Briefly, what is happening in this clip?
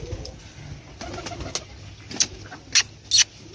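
Domestic pigeons cooing softly.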